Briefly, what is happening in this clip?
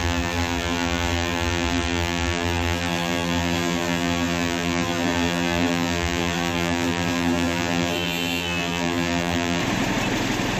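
A small engine running steadily at an even speed, with a continuous low hum under a noisy drone.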